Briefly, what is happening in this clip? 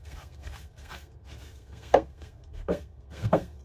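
Broom and dustpan sweeping debris off a shed floor, with scratchy brush strokes, among many separate sharp knocks and clatter as things are handled and set down.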